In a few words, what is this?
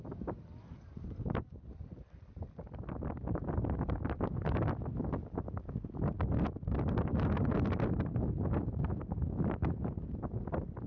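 wind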